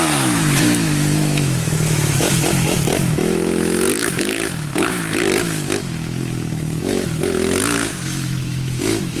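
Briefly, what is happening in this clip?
Motocross dirt bike engine revving up and down over and over, its pitch rising and falling with the throttle as it rides the jumps and turns of a dirt track.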